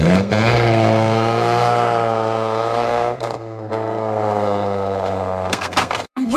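A car engine revving hard, its note rising and then holding at high speed as the car rushes past, with a short break about halfway through; it cuts off suddenly near the end.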